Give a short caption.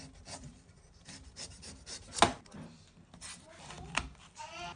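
A cleaver shaves the rind off a white wax gourd, the blade scraping through the skin. Between the scrapes come a few sharp knocks of the blade on the cutting board.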